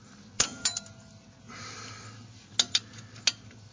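Steel wrench clinking and clanking against the brake line fitting on a drum brake wheel cylinder while trying to crack the line loose: a quick cluster of three sharp metallic clinks about half a second in, one with a short ring, then a few more sharp clinks around three seconds in.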